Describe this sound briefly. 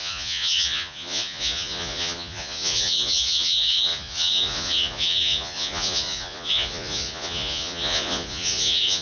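A flock of budgerigars chattering.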